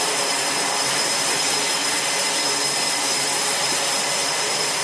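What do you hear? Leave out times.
F/A-18 fighter jets' engines running on a carrier flight deck.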